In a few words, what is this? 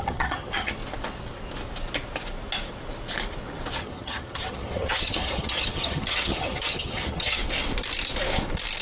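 ratchet wrench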